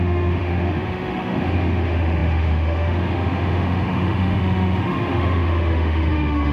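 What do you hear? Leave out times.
Kubota DC-93 combine harvester's diesel engine running steadily as the crawler machine works through deep mud, a continuous low drone with higher tones that waver slowly.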